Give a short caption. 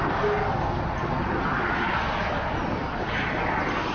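Street traffic noise, with wind rumbling on the microphone.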